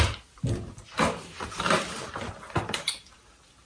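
Hands handling rice-paper sheets and a plastic packaging tray: about six short rustles and light knocks, stopping about three seconds in.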